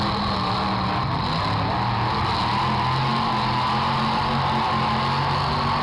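Demolition derby cars' engines running hard together, a loud steady din with no distinct crashes.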